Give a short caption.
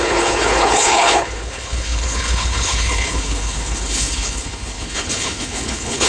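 CN diesel freight locomotives sounding their multi-note air horn for a grade crossing: two blasts.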